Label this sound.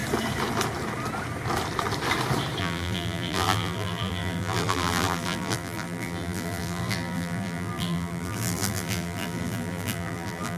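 rustling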